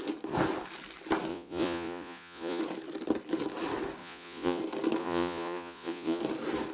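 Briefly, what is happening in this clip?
Dry soap pieces and shavings dusted with cornstarch crunching and crackling as hands squeeze and crush them.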